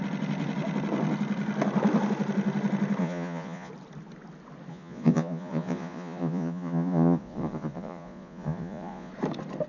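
Small outboard motor pushing an inflatable dinghy with a steady hum, dying away about three seconds in as the boat runs into the shallows. It is followed by a few sharp knocks and splashing as the dinghy reaches the beach and someone climbs out.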